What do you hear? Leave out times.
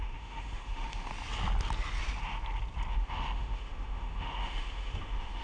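Windsurf board planing through choppy water in strong wind, a steady rush of wind and water on a boom-mounted camera's microphone, with frequent sharp slaps from the chop.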